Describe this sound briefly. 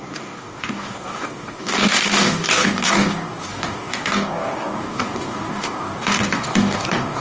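Hands pressing, shifting and smoothing a textured insulation pad into place on a metal bracket during a test fit: irregular rustling, scraping and tapping, with a few louder bursts between quieter stretches.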